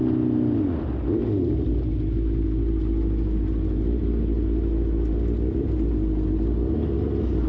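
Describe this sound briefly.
Honda CBR650R's inline-four engine heard from the rider's seat.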